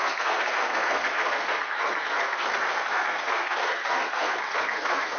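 Audience applauding, a dense steady clapping that thins out into separate claps near the end.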